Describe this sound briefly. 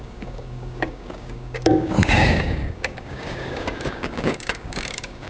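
Hands and tools working a drive belt back onto the engine pulleys of a Mercedes CLK 230 Kompressor: scattered clicks and knocks.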